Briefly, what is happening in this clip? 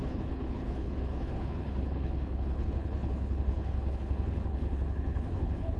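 Running sound inside a KiHa 147 diesel railcar: diesel engine and a steady wheel-on-rail rumble.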